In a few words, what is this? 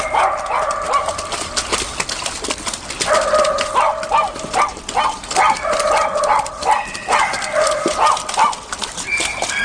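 dog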